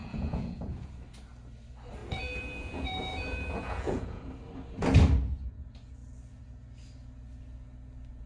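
Keio Line commuter train car settling at a station stop. A short chime of several stepped notes sounds while the sliding doors work, a loud thud comes about five seconds in, and then the standing car gives a low steady hum.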